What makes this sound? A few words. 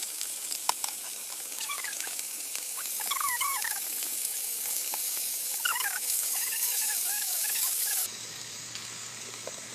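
frying fish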